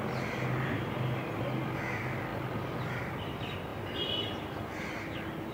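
Crows cawing faintly and repeatedly, about once a second, over a steady low hum.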